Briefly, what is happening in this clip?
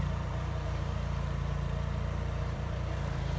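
Vermeer stump grinder running steadily under load as its cutter wheel grinds into a stump.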